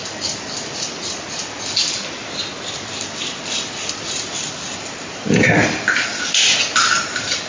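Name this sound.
face mask application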